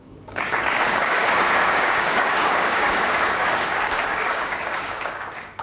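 Snooker audience applauding a well-laid snooker, the cue ball left tucked behind the yellow. The clapping breaks out suddenly about half a second in, holds steady, and fades away just before the end.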